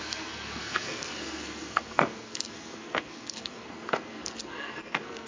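Irregular light plastic clicks and taps as a hand grips and works the rotary knobs of a Soundcraft SX1202FX mixing desk, over a steady background hiss.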